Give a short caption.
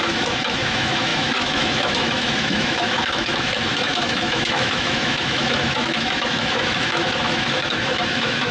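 Steady rain falling, with many close drops pattering and ticking at irregular intervals.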